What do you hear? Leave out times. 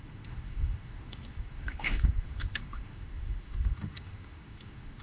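Low, uneven rumble of wind and water around a small outrigger boat, with scattered small clicks and rustles from handling a needlefish and fishing line as it is unhooked.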